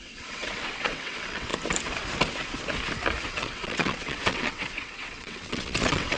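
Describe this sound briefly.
Mountain bike riding down a steep, loose rocky trail: tyres crunching over gravel and stones, with a fast, irregular clatter of knocks and rattles from the bike.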